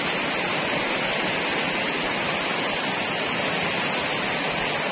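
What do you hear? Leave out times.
Rushing water of a waterfall's stream cascading over rocks: a steady, even rush.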